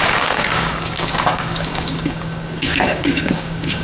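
Scattered light clicks and taps of kitchen tongs placing frozen chicken thighs in a pressure cooker's inner pot, over a faint steady hum.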